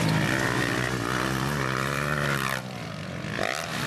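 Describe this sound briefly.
Motocross dirt bike engines revving up and down as the bikes accelerate and shift around the track, the pitch rising and falling over and over.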